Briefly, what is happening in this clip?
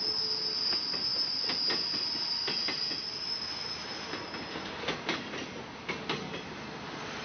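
Piggyback freight train of trailers on flatcars rolling past, its wheels clicking and clattering on the rails.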